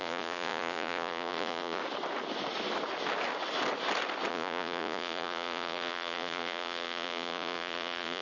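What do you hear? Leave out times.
AgustaWestland AW139 twin-turbine helicopter climbing away overhead after takeoff.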